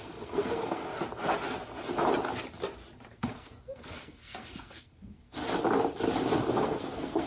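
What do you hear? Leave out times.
Cardboard rustling and scraping as small product boxes are handled and lifted out of a cardboard shipping carton.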